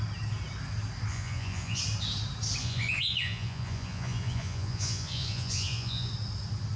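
Birds chirping in two short bouts, about one and a half and four and a half seconds in, over a steady low hum and a thin, steady high whine.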